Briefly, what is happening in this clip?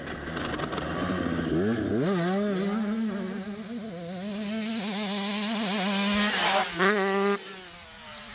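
Husqvarna TC85 85cc two-stroke motocross engine revving hard, its pitch climbing and dropping rapidly as the rider works the throttle and gears.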